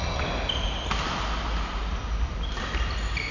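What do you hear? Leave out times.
Badminton rackets striking shuttlecocks in several sharp hits, mixed with short high squeaks of court shoes on the wooden floor.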